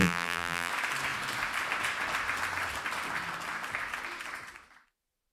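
Audience applauding, cut off suddenly about four and a half seconds in.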